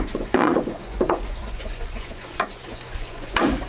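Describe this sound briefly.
Wooden mallet striking a chisel into a timber beam, chopping out a mortise: about a dozen sharp wooden knocks in irregular runs.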